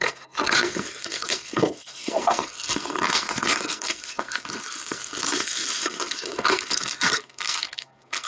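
Cellophane wrapping on trading card boxes crinkling and tearing in a run of short, irregular rustles as the boxes are handled. It falls quiet shortly before the end.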